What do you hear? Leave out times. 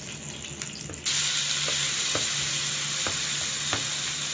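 Koi (climbing perch) frying in hot oil in a frying pan. It starts quiet with a few light clicks.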